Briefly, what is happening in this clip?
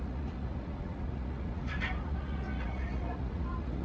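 Car engine idling, heard from inside the cabin as a steady low hum.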